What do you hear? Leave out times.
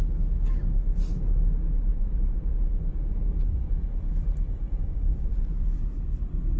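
Steady low rumble of road and wind noise inside a car travelling at speed on a highway.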